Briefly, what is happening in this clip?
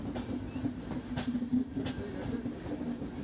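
Passenger train running along the track.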